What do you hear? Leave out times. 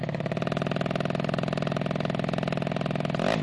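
Yamaha Mio scooter's engine running steadily.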